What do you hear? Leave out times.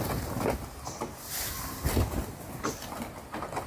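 Small birds, mostly tanagers, hopping and pecking on a corrugated fibre-cement roof, giving scattered light taps and knocks.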